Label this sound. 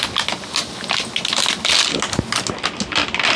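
plastic packaging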